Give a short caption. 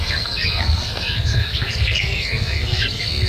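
Many short bird chirps over a steady high insect drone, with a low rumble underneath.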